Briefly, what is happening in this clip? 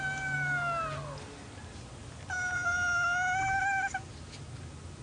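Sleeping cat meowing in its sleep: three long, drawn-out meows with short pauses between them.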